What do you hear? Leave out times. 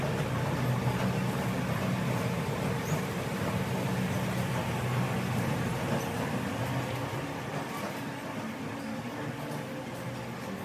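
Escalator running.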